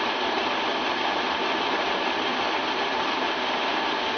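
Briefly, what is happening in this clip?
Metal lathe running while the turning tool takes a light cut along a long, slender valve pin held in a collet chuck and supported by the tailstock centre.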